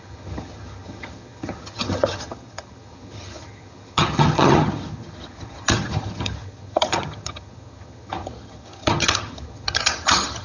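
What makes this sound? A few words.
handling noise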